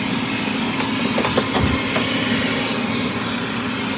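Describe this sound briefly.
Wyze robot vacuum running: a steady whirring hum of its suction fan and brushes, with a few dull knocks along the way.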